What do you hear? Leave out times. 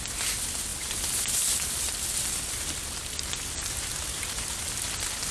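Raccoon kits rustling through dry grass and leaf litter: soft scattered crackles over a faint steady hiss.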